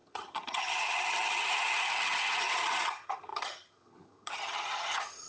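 Bauer C 500 XL M Super 8 camera's motor running at 18 frames per second: a steady whir for close to three seconds that stops with a couple of clicks. A second, quieter whir starts about four seconds in.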